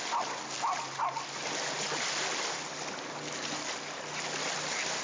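Boat wake waves washing and splashing onto a sandy shore beside a beached aluminium jet boat, over a faint steady low hum from the passing jet boat's engine. A few short, sharp sounds stand out in the first second and a half.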